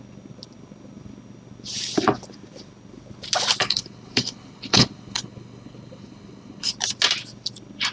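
Hands handling a small stone and a boxed card deck on a tabletop: scattered rustles and clicks, with one sharp knock about five seconds in as something is set down.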